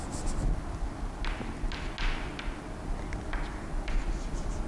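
Chalk writing on a chalkboard: faint, irregular taps and short scratches as each stroke is made.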